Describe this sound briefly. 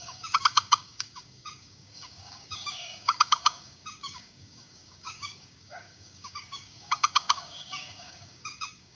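Purple swamphen calling as a trap lure.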